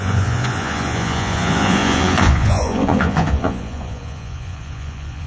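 Vehicle engine running, louder in the middle, with a sharp knock about two and a half seconds in and a few smaller knocks after it.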